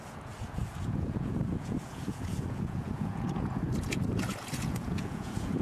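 Low, uneven rumble of wind buffeting the camera microphone, with a few brief sharp sounds in the second half.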